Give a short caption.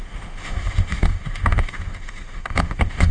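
Mountain bike descending fast on a rocky dirt trail: wind rushing over the microphone and a constant, irregular clatter of knocks as the bike and camera jolt over rocks and ruts.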